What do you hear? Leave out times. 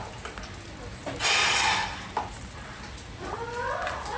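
Rain on a porch, a faint steady patter with scattered drips ticking.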